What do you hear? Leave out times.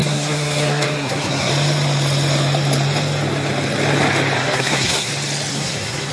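Heavy diesel construction machinery running steadily, a low hum that shifts pitch a few times.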